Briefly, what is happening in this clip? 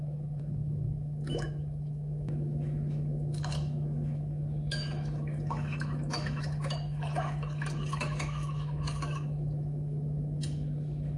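Liquid pouring and sloshing in a container, with scattered clinks and taps of kitchen utensils, over a steady low hum.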